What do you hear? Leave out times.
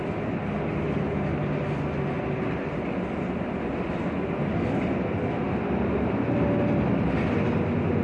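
Ride noise inside a VDL Citea LLE city bus under way: its Cummins ISB6.7 natural-gas engine and ZF EcoLife automatic drivetrain running, a steady rumble with an engine note that rises and falls a few times as the bus pulls along.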